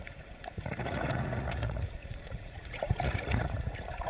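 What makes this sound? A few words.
water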